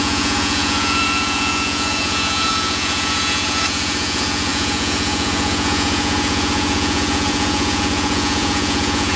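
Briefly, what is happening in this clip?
Large band saw running steadily while resawing a teak plank, a constant heavy machine drone.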